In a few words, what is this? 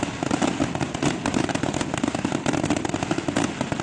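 fireworks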